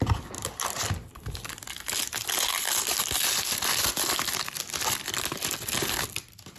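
A foil baseball-card pack being torn open by hand, its wrapper crackling and crinkling. It is loudest about two and a half to three and a half seconds in and dies away shortly before the end.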